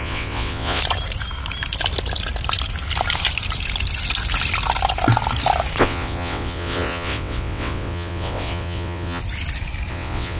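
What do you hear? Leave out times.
Shallow muddy water in a hole dug in wet mud, trickling and sloshing, with scattered small wet clicks and splashes.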